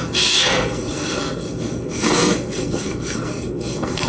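A man breathing out sharply in short breathy puffs, about half a second and two seconds in, with a fainter one near the end, as his mouth burns from extremely spicy noodles.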